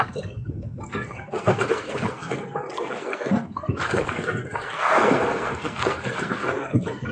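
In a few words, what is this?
water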